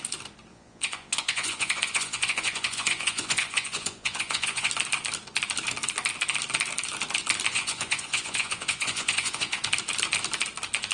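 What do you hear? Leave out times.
Rapid typing on a computer keyboard, keys clattering in quick bursts broken by short pauses.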